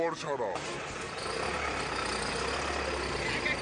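A brief bit of voice at the start, then a motor vehicle's engine running nearby with a steady low rumble from about one and a half seconds in.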